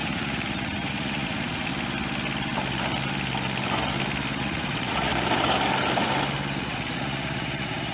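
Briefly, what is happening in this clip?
Kubota L185DT tractor's Z751 two-cylinder diesel engine running steadily.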